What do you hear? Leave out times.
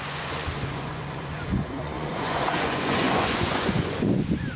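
Small waves washing up onto a sandy beach.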